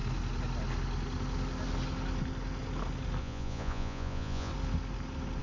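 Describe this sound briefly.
A truck engine running steadily at idle.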